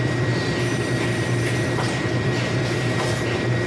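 A steady low hum with a faint high whine runs throughout. Over it come a few soft, faint clicks and squishes from raw chicken being mixed by gloved hands in a bowl.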